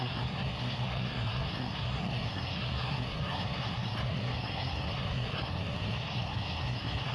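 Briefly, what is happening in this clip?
Avro Lancaster bomber's four Merlin V12 piston engines running steadily with the propellers turning, a deep steady drone.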